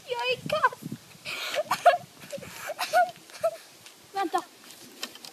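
High-pitched children's voices talking and calling out in short bursts, not picked up as words, with a brief hiss a little under one and a half seconds in.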